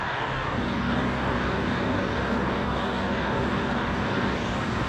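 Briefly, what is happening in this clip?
Kenworth semi truck's diesel engine running while hauling a loaded grain trailer down a gravel road, engine and road noise together.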